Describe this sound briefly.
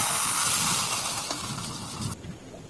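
Portable camping gas stove.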